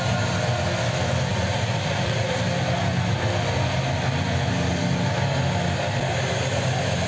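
Stadium crowd noise: a steady roar of many voices.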